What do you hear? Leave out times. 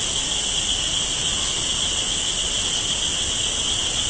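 Steady chorus of forest insects: a continuous high-pitched drone at two pitches, one above the other.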